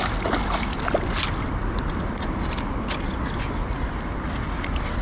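Steady rush of flowing river water, with scattered light clicks and ticks over it.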